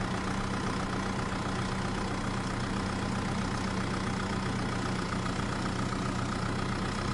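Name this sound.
tractor engine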